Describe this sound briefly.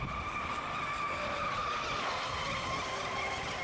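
Radio-controlled speedboats running flat out across a pond: a loud, steady high motor whine whose pitch dips and rises as the boats pass and turn.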